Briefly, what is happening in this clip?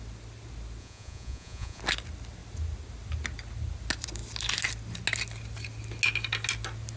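Hands handling a plastic mould and breaking up clear jelly-like chunks.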